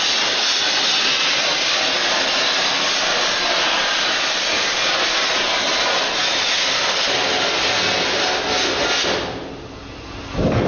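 Plasma cutter cutting through a steel pipe wall: a steady, loud hiss of the arc and air jet that stops about nine and a half seconds in. A louder low-pitched rumble comes in just before the end.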